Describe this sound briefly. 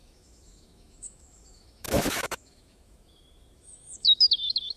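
Small birds chirping.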